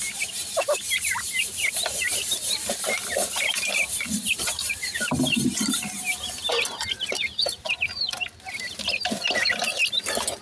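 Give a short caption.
Francolin (teetar) chicks scratching and pecking in a basin of loose dry soil, with many short scratches and clicks and soft clucking calls.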